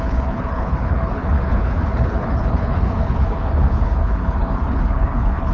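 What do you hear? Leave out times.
Car engine idling: a steady low rumble with a constant thin hum over it.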